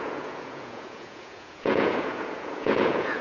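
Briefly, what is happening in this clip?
Gunfire in an armed encounter.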